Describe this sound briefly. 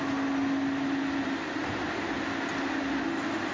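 Shark 1100 hydraulic scrap shear cutting a bundle of steel rebar: a steady hydraulic hum under the grinding and crunching of the bars being pressed and sheared.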